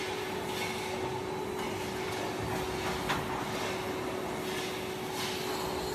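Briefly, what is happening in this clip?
Forging-plant machinery running: a steady hum with one constant tone.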